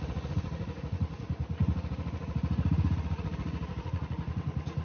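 Motorcycle engine running under way, with a rapid pulsing beat that swells and eases with the throttle.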